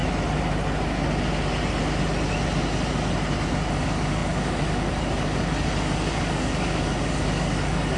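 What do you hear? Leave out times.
A vehicle engine idling steadily, an even low hum that does not change.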